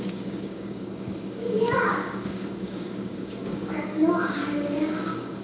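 A child's voice making two short, quiet vocal sounds, one about one and a half seconds in and a longer one about three and a half seconds in, over a steady low hum.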